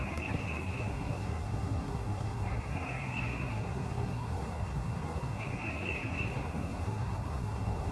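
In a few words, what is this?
animal call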